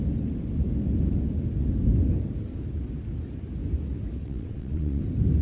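Low rolling thunder from a severe thunderstorm, a deep rumble that eases off midway and swells again near the end.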